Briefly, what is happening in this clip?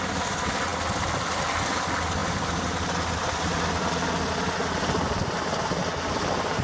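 HM Coastguard Sikorsky S-92 search-and-rescue helicopter flying low overhead: steady turbine and rotor noise with a low hum, getting a little louder as it comes directly overhead.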